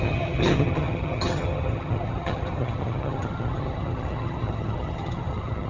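Yamanote Line electric commuter train running along the track, heard from inside the driver's cab: a steady low rumble with a few sharp wheel clacks, the loudest about half a second in.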